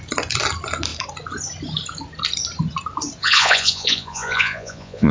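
Shallow pond water sloshing and splashing lightly around wading bare feet, in small irregular splashes with a louder splash about three seconds in.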